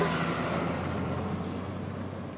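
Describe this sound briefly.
Vehicle engine and tyres working through deep snow.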